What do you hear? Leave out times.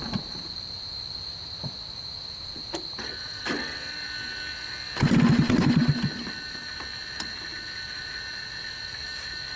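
50–60cc gasoline engine on a large RC aerobatic plane, hand-flipped by the propeller.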